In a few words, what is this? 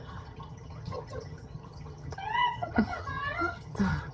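singing toy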